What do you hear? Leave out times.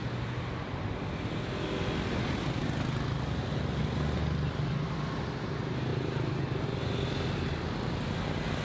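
Busy street traffic, mostly motorbikes and scooters with a few cars, passing close by: a steady, dense mix of small engines running and tyre noise.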